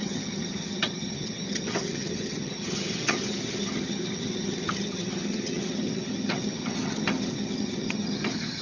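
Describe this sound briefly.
Water monitor satay skewers sizzling on a wire grill over charcoal, with scattered pops and crackles.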